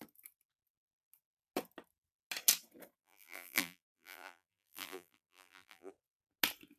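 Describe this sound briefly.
Plastic shell of a laptop power adapter being pried apart and handled.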